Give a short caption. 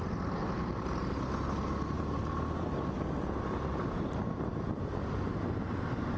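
Motorcycle engine running steadily on the move in city traffic, with a continuous road and wind rush.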